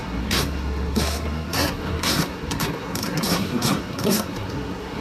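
Ratcheting nut driver clicking through a series of turns, about ten uneven clicks with a quick pair near the end, as small 8 mm screws are backed out of a truck door.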